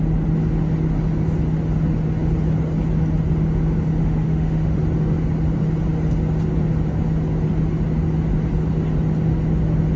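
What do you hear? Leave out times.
Steady cabin drone inside an Airbus A321 on the ground after landing, engines at idle, with a constant low hum running through it.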